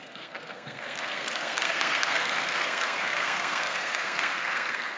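Congregation applauding, swelling over the first second or two, holding steady, then tapering off near the end.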